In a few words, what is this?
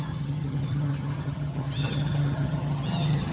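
engine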